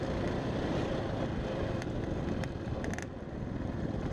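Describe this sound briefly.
KTM dirt bike engine running steadily under way, heard from the rider's own bike.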